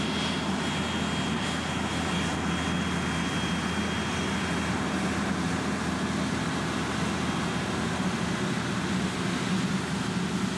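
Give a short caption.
Claas Xerion tractor engine running steadily under load while pulling a Horsch Focus 6 TD seed drill.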